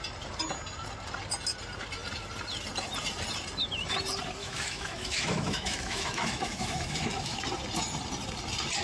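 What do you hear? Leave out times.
Bullock cart drawn by a pair of bullocks on a paved road: hooves clicking on the road surface and the cart rattling, getting louder as it comes closer.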